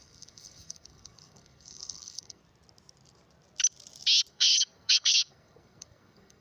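Black francolin calling: a run of five short, loud, rasping notes in quick succession, starting about three and a half seconds in.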